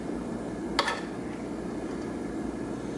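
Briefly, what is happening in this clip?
Light clatter of a scoop scraping and tapping against plastic meal-prep containers as cooked rice is portioned out: small scattered clicks and knocks.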